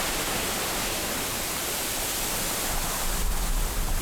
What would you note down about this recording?
Sound of the waves, Very hot weather, In the beach, Zoom H6 XY